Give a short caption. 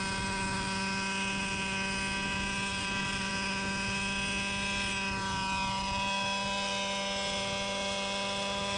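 JR Ergo radio-controlled helicopter's gas engine running steadily through its BH Hanson exhaust, with the main and tail rotors spinning while the model sits on its skids. The pitch dips and recovers slightly a few times.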